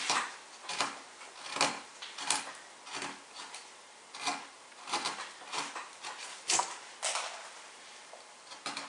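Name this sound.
carving knife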